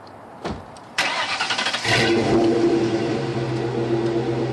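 A short thump, then the Mustang's 4.6 L two-valve V8, fitted with a catless Pypes Off Road X-pipe and Flowmaster mufflers, is cranked about a second in. It fires and settles into a loud, steady idle.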